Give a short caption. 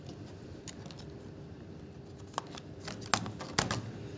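Keys pressed on a Lenovo V14 G2 laptop keyboard: irregular clicks in a few short clusters with pauses between.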